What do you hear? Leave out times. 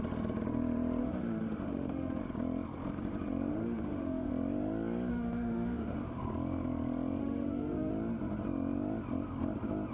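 Dirt bike engine running hard under riding load.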